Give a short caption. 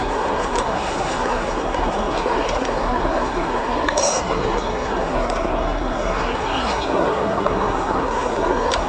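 Steady noise of river water flowing.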